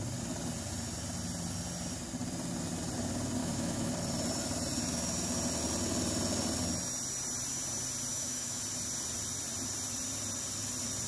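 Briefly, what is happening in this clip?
An old corded Craftsman electric drill runs a worm gear winch, winding the boat lift's cable.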